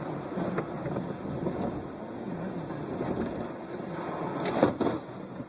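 Rain and wet-road noise heard from inside a moving car, with a steady low rumble and a short loud hit about five seconds in.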